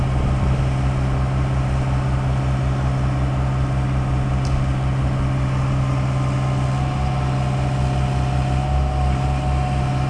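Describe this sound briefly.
Compact tracked excavator's diesel engine running steadily under digging load as the boom and bucket work.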